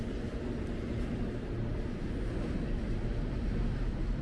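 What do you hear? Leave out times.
Double-stack container freight train rolling across a steel trestle bridge overhead: a steady, loud rumble of wheels and cars on the bridge.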